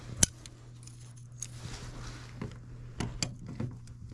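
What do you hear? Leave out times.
Scattered light clicks and rattles of parts or tools being handled.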